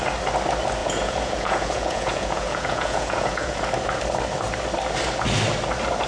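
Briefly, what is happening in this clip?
A pot of wild rice boiling on the stove: a steady bubbling.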